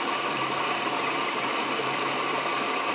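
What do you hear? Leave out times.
Small metal lathe running with a cutter in the spindle, milling a metal part clamped in the vise of a lathe milling attachment as the work is fed past it. It makes a loud, steady whirring with a hum under it during a light finishing pass taken to bring the part down to size.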